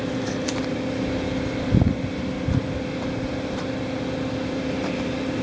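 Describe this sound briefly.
A steady mechanical hum with two even tones, like a fan or motor running.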